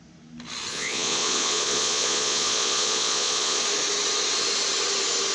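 Corded Black & Decker electric drill starting up under half a second in and running steadily at full speed, driving a countersink bit into the corner joint of a wooden frame.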